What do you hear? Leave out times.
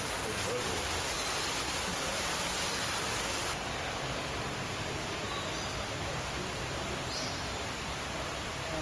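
Steady rushing noise, like running water, filling a large indoor aviary, with a faint murmur of voices and scattered short bird calls.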